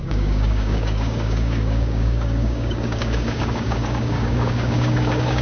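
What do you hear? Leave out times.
An all-terrain vehicle's engine runs steadily as it drives, with a deep, even drone.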